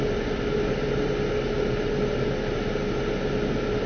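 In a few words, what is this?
machine hum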